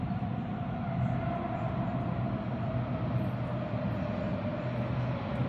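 Athens Metro train approaching through the tunnel into an underground station: a steady rumble with a whine that slowly falls in pitch.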